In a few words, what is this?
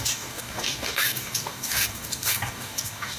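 file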